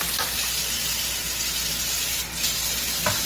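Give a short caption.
Kitchen tap running steadily as raw chicken thighs are rinsed, with a few soft knocks as pieces are set down in a metal baking pan.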